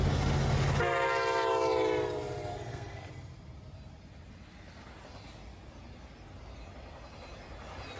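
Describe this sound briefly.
Norfolk Southern SD70ACe diesel locomotive passing close, its engine rumbling and its horn sounding a long blast, a short one.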